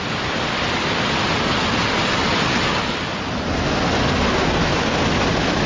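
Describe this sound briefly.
Steady rushing of a waterfall.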